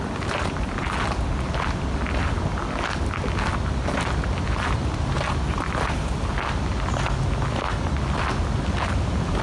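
Footsteps of a person walking at a steady pace along a garden path, a little under two steps a second, over a low steady rumble on the microphone.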